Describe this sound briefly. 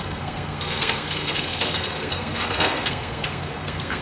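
High-reach demolition excavator at work.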